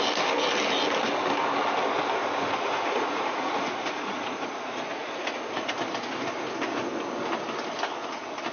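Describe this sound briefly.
HO-scale model train, a small electric locomotive hauling a wagon: a steady whir of the motor and wheels on the track with light clicks over the rail joints.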